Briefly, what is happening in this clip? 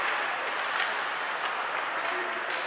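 Ice hockey arena ambience during play: a steady wash of crowd and distant voices, with a few sharp knocks from the play on the ice.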